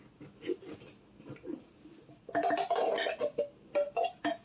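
A wooden spoon scrapes and knocks inside a metal can as condensed cream of celery soup is emptied into a slow cooker crock. Faint scraping at first, a busy run of clatter about halfway through, then a few sharp knocks near the end.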